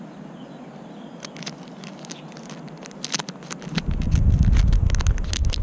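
Scattered light clicks and crackles, joined about four seconds in by a louder low rumble of wind on the microphone.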